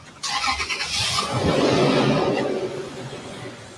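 A vehicle passing by. It comes in suddenly about half a second in, is loudest around two seconds and fades away near the end.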